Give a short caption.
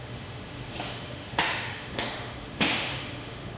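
Shoelaces of a leather lace-up sneaker being pulled and tightened by hand: a faint swish.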